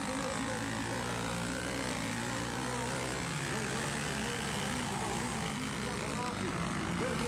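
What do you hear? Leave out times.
Trail motorcycles racing on a dirt track, engines running continuously as the bikes ride around the circuit, with people's voices mixed in.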